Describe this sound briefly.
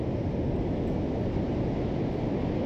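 Steady wind noise on the microphone over surf on the beach, a dense low rumble throughout.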